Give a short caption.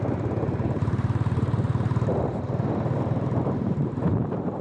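Motorcycle engine running at a steady speed while riding, a steady drone, with wind rushing over the microphone.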